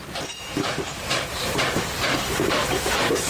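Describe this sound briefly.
Nickel Plate 765, a Lima-built 2-8-4 Berkshire steam locomotive, first standing and venting a loud steady hiss of steam.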